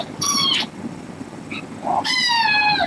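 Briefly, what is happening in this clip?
Young kittens meowing: about six short, high-pitched meows, each falling in pitch.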